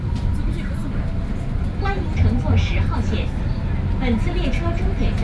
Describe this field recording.
from Yuyuan Garden station to Laoximen station, Binaural recording, Zoom H6+ Soundman OKM II